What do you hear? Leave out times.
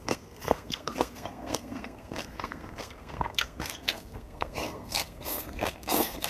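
Close-miked chewing and crunching of spicy kimchi, with many sharp wet mouth clicks and smacks.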